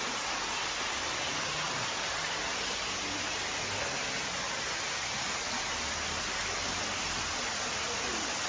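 Steady rush of water running from a holy-water spring fountain over rocks.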